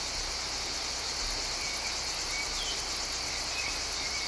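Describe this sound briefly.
Steady, high-pitched insect trilling, as of crickets.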